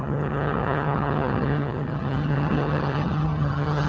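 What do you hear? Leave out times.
Jet engines of a Boeing 737-800 airliner on final approach, growing louder as it comes in low and close overhead.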